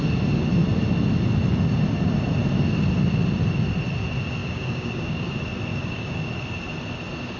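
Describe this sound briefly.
Jet engines running on a flight line.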